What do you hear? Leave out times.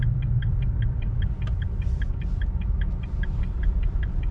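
Turn-signal indicator ticking rapidly and evenly over the low hum of the motorhome's engine as it turns in.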